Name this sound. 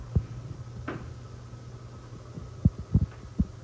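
camera handling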